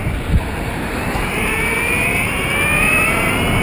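Electric skateboard motor whining, rising steadily in pitch as the board speeds up, over the rumble of its wheels on the road. One thump about half a second in.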